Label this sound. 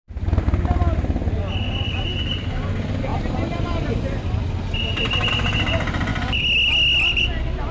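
vehicle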